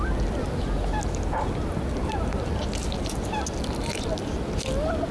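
Hands working a swallowed soft-plastic lure out of a small perch's mouth: a few faint sharp clicks, spread out, over a steady low rumble, with faint short bird calls.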